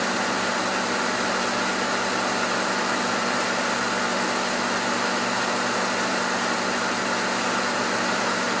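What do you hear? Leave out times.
13.56 MHz solid-state Tesla coil (HFSSTC) running continuously, its flame-like arc giving a steady, faint hiss with a faint even hum in it.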